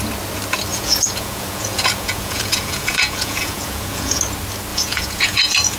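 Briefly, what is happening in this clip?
Scattered sharp clicks and light taps of small metal engine parts and tools being handled.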